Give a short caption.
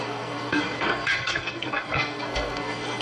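A spatula and plate knocking and clinking against a skillet as shredded chicken is scraped off the plate and stirred into the sauce.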